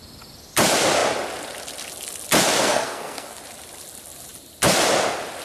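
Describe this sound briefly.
Colt LE6940 AR-15 carbine firing .223 rounds semi-automatically: ten single shots at an uneven pace, each trailed by a ringing echo.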